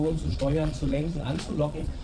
Dr. Andrej Holm. In welcher Stadt wollen wir leben? 17.11.2009. - Gängeviertel Diskussionsreihe. Teil 1
„Die Stadt gehört ja eigentlich allen“ mit:
- Dr. Andrej Holm / Institut für Humangeographie Goethe-Universität FFM
- Prof. Dr. Ingrid Breckner / Stadt- und Regionalsoziologie HCU-Hamburg
- Christoph Schäfer / Park Fiction, Es regnet Kaviar, Hamburg
- Moderation: Ole Frahm / FSK, Hamburg
Hamburg, Germany